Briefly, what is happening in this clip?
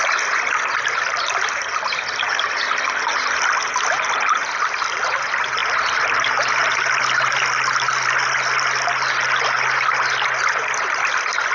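Pool fountain jets arcing up and splashing back into the water: a steady dense rush of splashing, with a faint low hum underneath.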